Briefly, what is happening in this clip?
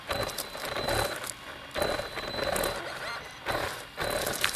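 Electric RC car motor whining in short bursts as it is throttled on and off, with knocks and rattles from the car as it drives.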